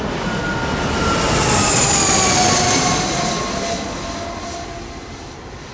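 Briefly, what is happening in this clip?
Cessna Citation CJ4 twin-turbofan business jet flying past.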